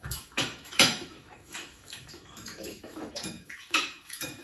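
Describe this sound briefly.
Cutlery and chopsticks clicking and scraping against plates.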